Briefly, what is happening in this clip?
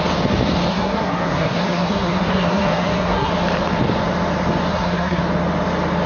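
Heavy diesel truck engine running steadily under load as the truck hauls a huge steel tube section slowly up a dirt grade.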